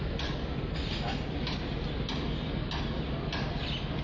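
A regular ticking, six sharp clicks about two-thirds of a second apart, over a steady low background rumble.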